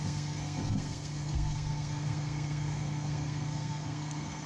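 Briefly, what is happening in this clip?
Fuel transfer pump running with a steady hum as fuel flows through a metered nozzle into a plastic jerry can; the pump is a slow one.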